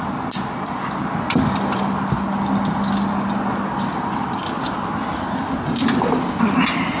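Small metal clicks and jingles from the clip of a dog car-seatbelt tether being fastened to a puppy's harness: a few scattered sharp clicks over quiet handling.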